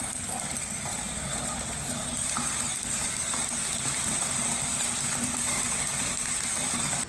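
Laelaps four-wheeled mobile robot base driving and turning over rough concrete, its wheels and chassis rattling with many small ticks over a steady high whine. Near the end it cuts off suddenly to a quieter, steady room hum.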